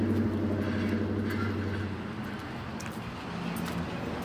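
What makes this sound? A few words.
vehicle engine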